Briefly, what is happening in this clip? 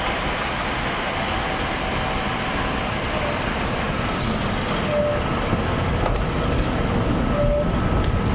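Ganz UV electric tram running along street track and into a depot: steady running noise of the motors and wheels on the rails, with brief thin high tones now and then, amid street traffic noise.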